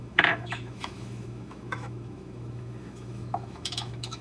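A few light clinks and taps of a utensil against a ceramic dish, the sharpest about half a second in, over a steady low hum.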